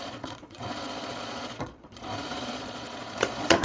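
Industrial sewing machine stitching a tuck in linen, running steadily with a brief stop about halfway through, then a few sharp clicks near the end.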